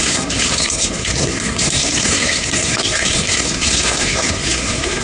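Kitchen tap running in a steady stream into a stainless steel sink while bananas are washed under it by hand, with a few light knocks and splashes as they are handled.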